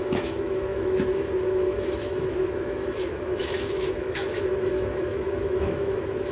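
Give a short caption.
Electric arc welding on steel reinforcing bar: the arc crackling and buzzing steadily without a break, with a few sharper pops from spatter.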